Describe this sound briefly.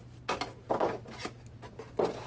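Handling noise from cards and a wax pack on a desk mat.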